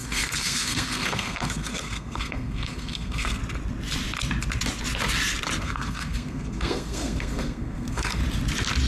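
Sheets of origami paper rustling and crinkling as they are folded and creased by hand, with many irregular sharp crackles.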